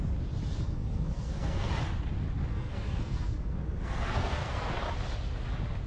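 Wind buffeting the microphone of a skier moving downhill, a steady low rumble, with skis scraping across the snow in several swelling hisses as the skier turns, the longest and loudest about three and a half to four and a half seconds in.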